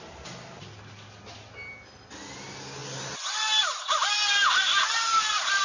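DeWalt cordless drill boring into a steel square tube, starting about halfway through: a loud, high whine that dips and climbs back again and again as the bit bites into the metal.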